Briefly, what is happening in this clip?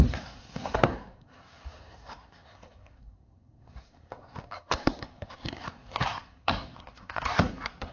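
Unboxing handling noise: a cardboard box opened and a small plastic air cooler unwrapped from crinkling white paper wrapping. There are bursts of rustling and crinkling with a few sharp knocks as the box and unit are handled and set down.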